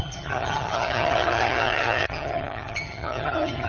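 Indoor volleyball match audio echoing in an arena: the ball being hit during a rally, over loud voices from the stands. The sound cuts abruptly about halfway through.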